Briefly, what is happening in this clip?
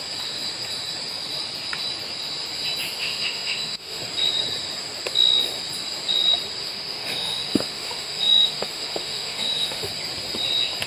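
Night chorus of tropical forest insects.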